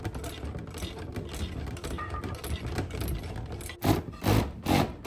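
Power tool driving in crash cage mounting bolts: a steady whirring run, then several short loud bursts near the end as the bolts snug down.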